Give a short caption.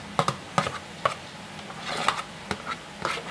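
Metal spoon stirring small mairo fish through thick flour batter in a plastic bowl.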